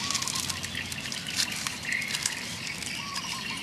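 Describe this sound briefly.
Fresh green leaves rustling and crinkling as they are pushed by hand into the open end of a green bamboo tube. Short, quiet chirping calls from birds can be heard in the background.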